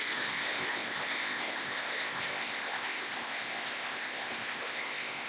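Steady rush of a waterfall pouring into its plunge pool.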